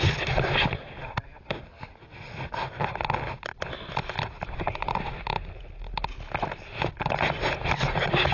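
Plastic vapor-barrier sheeting crinkling and rustling under a person crawling into a crawlspace, with irregular knocks and scrapes of hands and knees.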